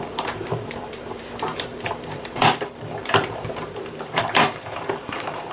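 Hand-cranked Stampin' Cut & Emboss die-cutting machine feeding a die and plate sandwich through its rollers: a run of faint clicks and creaks, with two sharper clacks about two seconds apart, the first around the middle.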